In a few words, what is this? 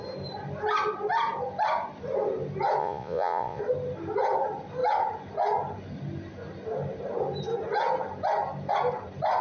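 dog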